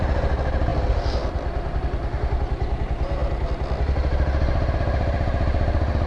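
Bajaj Pulsar 220F's single-cylinder engine running as the motorcycle pulls away and rolls slowly, heard from the rider's seat. The engine note dips and rises gently.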